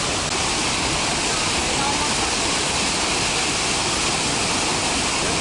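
Upper Düden Waterfall's several cascades pouring over a rock ledge into the pool below: a loud, steady rush of falling water.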